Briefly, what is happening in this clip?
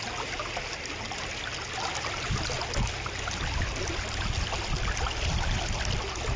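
Shallow river water rippling and running over a rocky shoal, a steady rushing.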